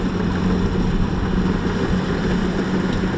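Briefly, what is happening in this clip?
Rice combine harvester's diesel engine running steadily: a constant hum with a broad mechanical noise over it.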